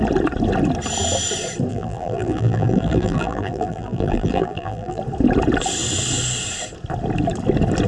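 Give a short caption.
Scuba diver breathing through a regulator underwater.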